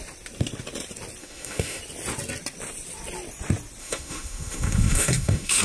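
Scattered light knocks and scuffs on stony dirt, with a few sharper strikes and a short rushing noise near the end.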